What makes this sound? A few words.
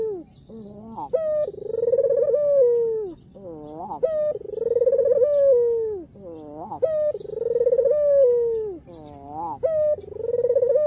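dove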